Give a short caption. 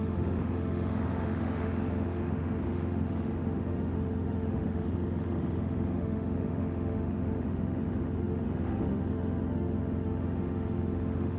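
Steady drone of a moving vehicle.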